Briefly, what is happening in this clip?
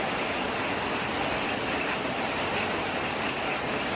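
Steady rain falling on garden foliage and paving, an even, unbroken wash of sound.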